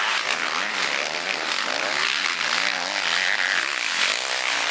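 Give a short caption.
Motocross bike engines revving up and down as riders race round the dirt track, a continuous buzzing with wavering pitch.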